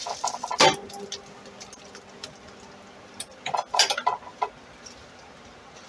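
PFS-400 impulse heat sealer clamping bubble wrap: a sharp click as the arm is pressed down about half a second in, then a faint steady hum for about two seconds while it is held closed. A cluster of clicks and crinkles about three and a half seconds in.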